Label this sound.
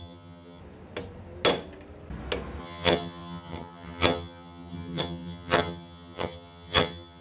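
hammer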